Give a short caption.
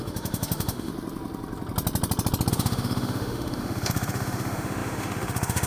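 Kubota RT140 single-cylinder diesel engine of a two-wheel tractor running under load as it pulls a plough through deep mud. Its fast, steady beat swells louder and falls back several times as the load changes.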